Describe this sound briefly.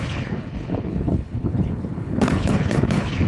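Aerial firework shells bursting in quick succession over a continuous low rumble of booms.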